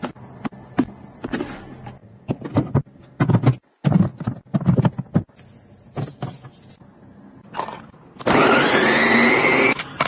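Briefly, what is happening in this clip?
Clear plastic food storage boxes and their lids clicking and clacking as they are handled, latched and set down, many short knocks spread through.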